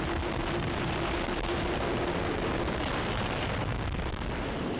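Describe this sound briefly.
Model airplane's motor and propeller heard from the onboard camera, with heavy wind noise on the microphone.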